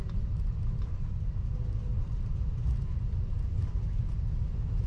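Steady deep rumble inside an airliner cabin around takeoff, the noise of the jet's engines and airframe, with a few faint rattles over it.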